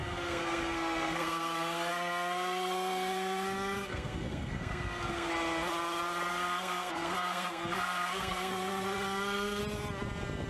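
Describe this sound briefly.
Yamaha TZ250 two-stroke racing engine at full race pace, heard from onboard. The engine note climbs in pitch through the gears, breaks off briefly at each shift, and drops back when the throttle is rolled off for corners, several times over.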